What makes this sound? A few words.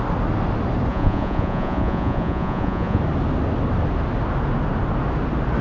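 traffic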